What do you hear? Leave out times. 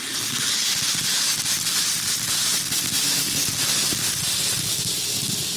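TOMIX N-gauge 733 series 3000 model electric train running past on superelevated curved track.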